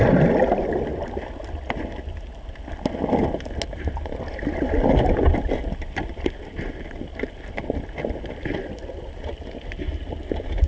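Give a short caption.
Muffled underwater sound heard through a GoPro camera's waterproof housing.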